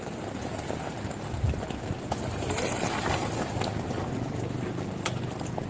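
Stainless steel pot of egg soup simmering over a wood fire, bubbling steadily, with a few sharp clicks as a metal spoon stirs it.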